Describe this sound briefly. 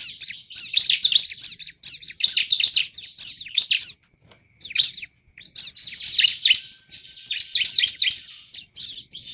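Bar-winged prinia (ciblek) singing.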